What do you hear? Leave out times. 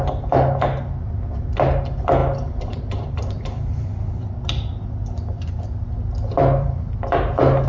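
Irregular metallic clicks and clunks from a Harley-Davidson four-speed transmission being shifted by hand through its gears, the shift mechanism snapping each gear into place. Some strikes ring briefly, over a faint low hum.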